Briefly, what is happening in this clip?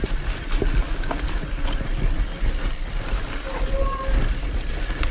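Steady low rumble of wind on the microphone.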